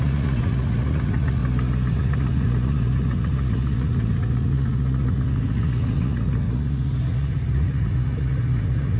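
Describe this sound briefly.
Diesel engine of heavy earthmoving machinery running steadily at a constant speed, a low even drone.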